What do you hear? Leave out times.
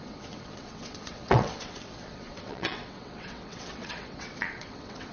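A few short knocks and clacks of things being handled and set down.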